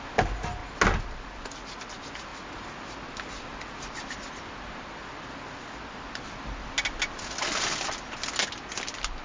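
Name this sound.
rustling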